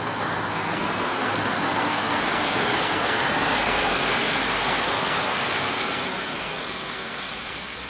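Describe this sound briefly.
Several cars passing on a wet road, one after another, their tyres hissing on the water; each pass swells up and fades away.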